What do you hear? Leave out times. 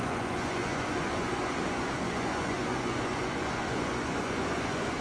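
Loram rail grinder at work, its grinding wheels cutting the top of the rails: a loud, steady grinding noise with a few steady hum tones running through it.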